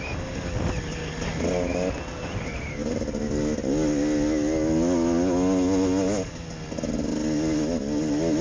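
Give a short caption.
Dirt bike engine running hard while ridden off-road, its revs rising and falling over and over as the throttle is worked.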